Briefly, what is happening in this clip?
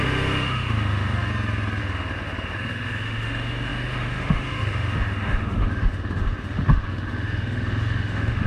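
Suzuki King Quad 750 ATV's single-cylinder engine running under way, its pitch shifting up and down as the speed changes.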